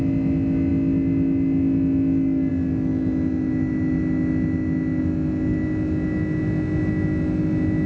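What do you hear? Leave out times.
Jet airliner's engines and airflow heard inside the cabin during the climb: a loud, steady hum over a low rumble.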